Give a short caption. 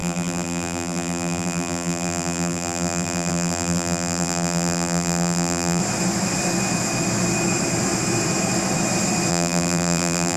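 Steady jet-turbine whine over a constant rumble, holding one pitch: aircraft turbine noise on an airport ramp.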